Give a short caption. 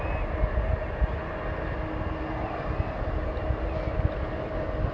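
Jet aircraft engines whining steadily, mixed with wind buffeting the microphone.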